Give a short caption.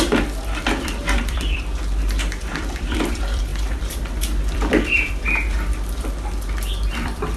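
A group of rats scurrying and scratching on a tiled floor and against glass jars: scattered clicks and scrabbling, with a few short high squeaks.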